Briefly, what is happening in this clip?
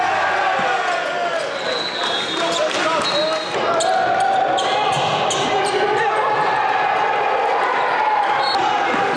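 Live game sound in a basketball gym: a ball dribbling and bouncing on the hardwood, short high shoe squeaks, and indistinct shouting from players and spectators, echoing in the large hall.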